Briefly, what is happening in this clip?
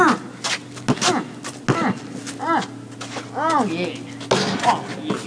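Basketball bouncing on an outdoor asphalt court.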